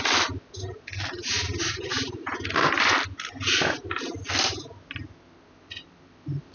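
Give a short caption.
Irregular clicks, clatters and rustles of small objects being handled close to the microphone.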